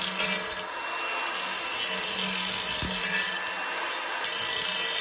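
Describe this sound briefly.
Cordless angle grinder running, its disc grinding against a steel exhaust pipe and throwing sparks. The grinding grows and fades in spells as the disc bites in and eases off, over the motor's steady whine.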